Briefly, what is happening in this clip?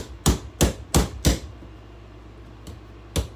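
An old plastic hair dryer being smashed: a few scattered knocks.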